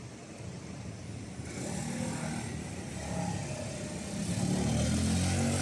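A motor vehicle's engine passing on a street, getting louder over the last couple of seconds as it comes close.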